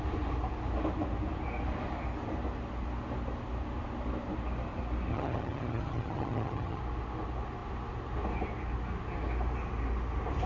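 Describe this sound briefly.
Tokyu 5000 series electric train heard from inside the car.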